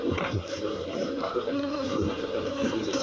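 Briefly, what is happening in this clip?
Bedding and clothes rustling and being handled, with a few sharp knocks, over a steady mechanical hum that holds one constant tone throughout.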